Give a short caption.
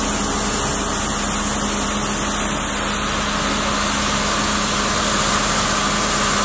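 2006 Elgin Eagle street sweeper truck running, its engine and sweeping gear going steadily.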